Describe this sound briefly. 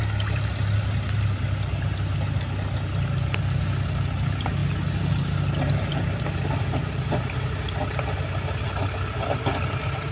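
A steady low droning hum, with faint scattered clicks.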